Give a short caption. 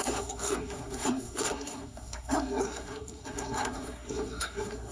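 A self-tapping screw being turned in by hand with a screwdriver into the Bronco's sheet-metal body to fasten the taillight ground wire. Its threads rasp and creak as they cut into the metal, in stretches broken by short clicks.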